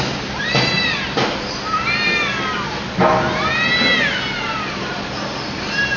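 Domestic cats yowling at each other in a territorial fight: a string of drawn-out wails that rise and fall in pitch, the longest and loudest about three seconds in. A few short sharp noises come in among them.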